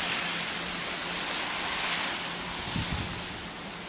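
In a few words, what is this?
ocean surf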